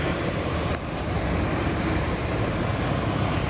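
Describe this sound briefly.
Heavy diesel trucks and motorbikes passing on a road, a continuous traffic sound of engines and tyres with a deep low rumble.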